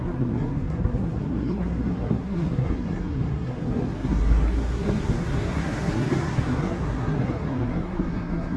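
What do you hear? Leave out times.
Outdoor traffic and engine noise in front of an airport terminal: a steady rumble and hiss with a faint wavering whine.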